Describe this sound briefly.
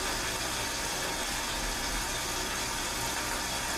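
Steady rain falling, an even hiss that runs without breaks or individual drops standing out.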